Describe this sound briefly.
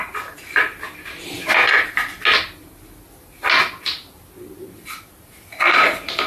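Balls rolling and clattering round the tracks of a wooden cat track tower as kittens bat at them, in irregular bursts, some short knocks and some longer rolling runs.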